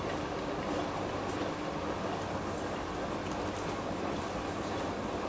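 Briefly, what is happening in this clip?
Hotpoint Ultima WT960G washing machine turning its drum and tumbling the wash, a steady hum and swish. A few sharp clicks cut through.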